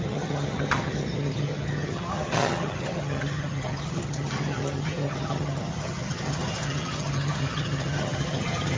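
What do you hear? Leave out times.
Busy street background: a steady low rumble of traffic with people talking. A few sharp knocks of a knife on a wooden chopping block come through it.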